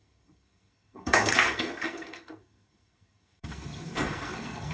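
Objects knocked off a bathroom windowsill by a cat clatter into the washbasin below: a loud, sudden crash with rattling that dies away within about a second. A few seconds later a steady background hum with faint rustling begins.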